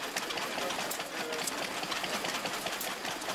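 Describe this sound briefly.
Engine running with a fast, uneven mechanical clatter.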